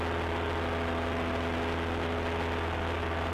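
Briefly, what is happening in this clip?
Single-engine light aircraft's engine and propeller droning steadily, heard inside the cabin at a constant pitch.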